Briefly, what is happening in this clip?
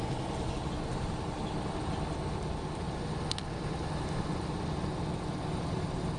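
Inside a moving double-decker bus: its diesel engine droning low and steady along with road and cabin noise, the engine note shifting now and then as it changes speed.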